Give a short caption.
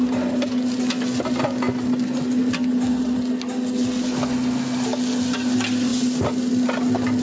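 Metal spatulas scraping and clacking on a hot steel flat-top griddle as egg and sliced vegetables are stir-fried, with frying sizzle and a steady low hum underneath.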